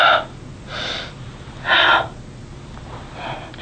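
A man's audible breaths through an exercise movement: a loud breath at the start, a softer one about a second in, and another loud one about two seconds in. The breaths are paced to the reach-and-pull move, which is done as a two-breath movement.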